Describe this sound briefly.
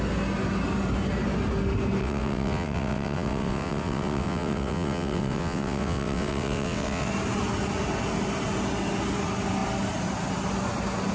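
Diesel engine and hydraulics of a truck-mounted digger derrick running steadily, an even hum with a held low tone.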